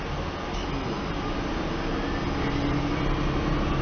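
Bus running, heard from inside the cabin: a steady low engine hum, with a thin whine rising slowly in pitch through the second half.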